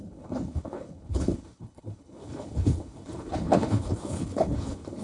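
Cardboard box rustling and scraping, with irregular knocks, as someone shifts around inside it and swings its cut-out cardboard door shut.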